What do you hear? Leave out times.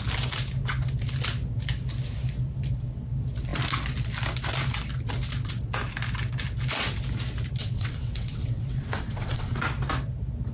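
Plastic shrink-wrap being torn and peeled off a Blu-ray case, in irregular crinkling and tearing bursts. A few sharp clicks stand out.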